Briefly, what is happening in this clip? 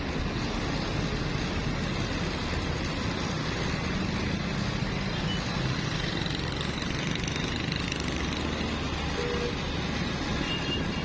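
Steady city road traffic: engines and tyre noise.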